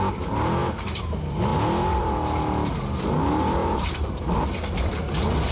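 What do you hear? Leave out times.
Formula Offroad race car's engine heard from inside the cockpit, revving up and down over and over while the car climbs and works over steep loose gravel and rock. A high whine comes and goes, and frequent knocks and rattles sound through the chassis.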